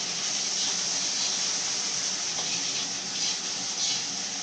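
Beaten egg sizzling in hot oil in a wok while it is stirred and scrambled with a spatula: the first step of frying nasi goreng. The sizzle is a steady hiss.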